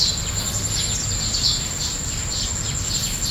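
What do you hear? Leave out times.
Outdoor garden ambience: a steady high-pitched insect drone, with short bird chirps scattered throughout over a low background rumble.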